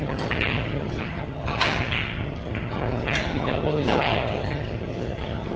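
Carom billiard shot: the cue tip strikes the cue ball with a sharp click under half a second in, followed over the next few seconds by several more clicks of balls hitting each other, over a low murmur of voices in the hall.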